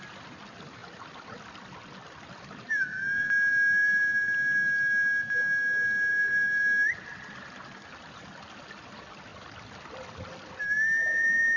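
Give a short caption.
Snakehead-fish lure whistle.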